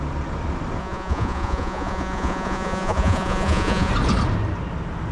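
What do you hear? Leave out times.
Road traffic noise: a steady low hum with vehicles passing one after another, each swelling and fading. The loudest pass.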